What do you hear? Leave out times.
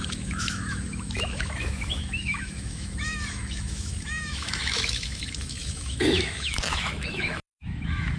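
Crows cawing again and again over a low, steady wash of water sloshing around wading legs in a shallow creek.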